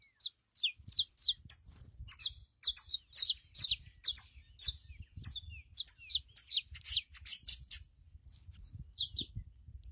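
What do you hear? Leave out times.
Saffron finches chirping and singing in repeated runs of sharp, high notes, with short pauses between runs.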